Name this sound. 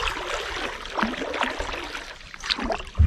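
kayak paddle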